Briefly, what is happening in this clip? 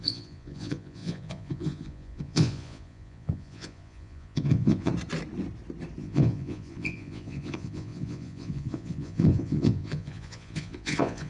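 Screwdriver backing out the screws that hold an old thermostat's base plate to the wall: scraping and rubbing with irregular sharp clicks and knocks as the tool and hands work the plate loose.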